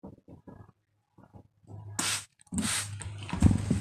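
A trigger spray bottle gives one short, sharp hiss of mist about two seconds in, wetting the worm bin's shredded-paper bedding. After it comes rustling as a hand stirs the damp paper and soil.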